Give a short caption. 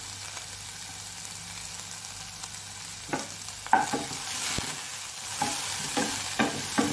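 Sliced onion sizzling in hot oil in a pot.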